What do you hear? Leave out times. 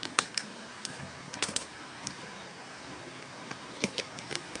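Sharp plastic clicks and snaps of a Xiaomi Redmi Note's back cover being unclipped and clipped back on as its battery is pulled out and refitted.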